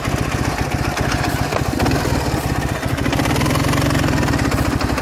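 Ural motorcycle's air-cooled flat-twin engine idling steadily, swelling a little louder about three and a half seconds in before settling back. A single short click about one and a half seconds in.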